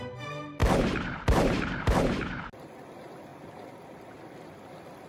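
Three loud, sudden hits about two-thirds of a second apart, then the steady rush of a shallow river running fast over rocks.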